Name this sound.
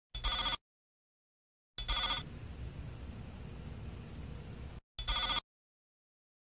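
telephone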